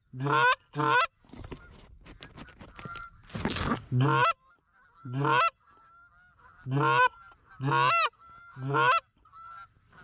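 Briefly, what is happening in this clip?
Loud Canada goose honks and clucks in quick runs of one to three, blown on a hand-held goose call to work a circling flock, with fainter honking from the flock between them.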